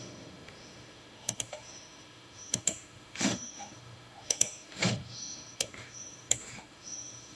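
Scattered faint clicks of a computer mouse and keyboard, about a dozen irregular taps, with short high chirps in the background.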